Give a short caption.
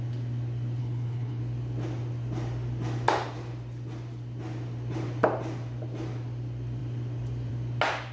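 Meat cleaver chopping raw meat on a thick plastic cutting board.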